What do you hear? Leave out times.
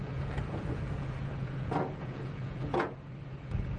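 A vehicle engine running steadily.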